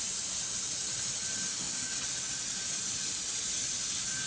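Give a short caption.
Kjellberg CNC plasma cutting torch cutting sheet metal, its arc and gas jet hissing loudly.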